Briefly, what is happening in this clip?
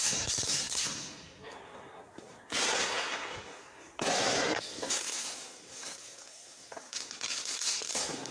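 Consumer fireworks going off: a ground firework spraying sparks with a rapid string of sharp crackling pops.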